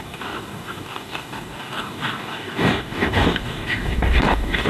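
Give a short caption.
A shovel digging into loose soil.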